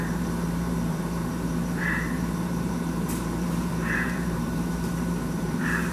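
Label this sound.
animal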